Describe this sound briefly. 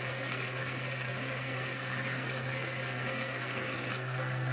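Homemade powered 'scary sharp' sharpening machine running steadily: an electric motor hum with the rasp of a carving gouge's bevel rubbing on the spinning abrasive wheel.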